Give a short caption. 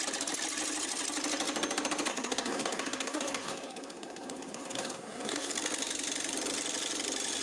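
Wood lathe spinning a wooden bowl blank while a hand-held turning tool cuts it: a continuous rough scraping hiss of the tool in the wood.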